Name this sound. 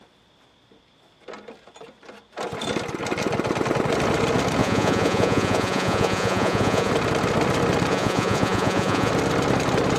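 lawn mower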